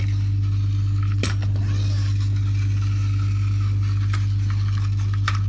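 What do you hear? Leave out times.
A steady low hum.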